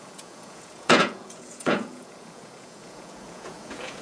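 Two sharp knocks on a tin can, about a second apart, as a coil of wire is hooked onto it; the first is the louder.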